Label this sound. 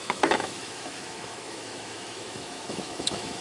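fuse box cover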